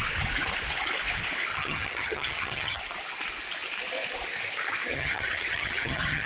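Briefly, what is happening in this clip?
Floodwater rushing and churning steadily, with irregular low thumps on top.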